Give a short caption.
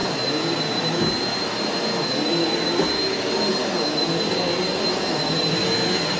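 Eureka NEU180B Power Speed bagless upright vacuum cleaner running steadily on carpet, with a constant high whine over its motor and suction noise. Its lower tones waver up and down as it is pushed back and forth across the pile.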